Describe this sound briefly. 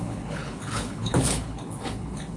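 Close-up chewing of a crunchy fried dumpling: faint scattered crackles.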